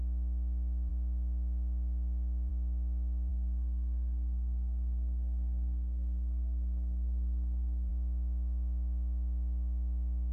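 Steady low electrical mains hum with a buzz of overtones above it and no speech, typical of a ground-loop or sound-system hum left on the recording while the voice is missing.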